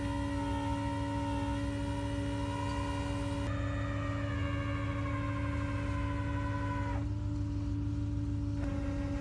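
Rollback tow truck's winch pulling a stuck van out of snow under load, a steady whine over the truck engine's low rumble. The whine's tone shifts slightly about four and seven seconds in.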